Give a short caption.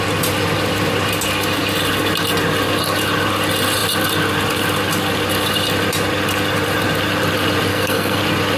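Metal lathe running while a twist drill in the tailstock chuck bores into the spinning metal workpiece, with a steady hum and scattered clicks of chips.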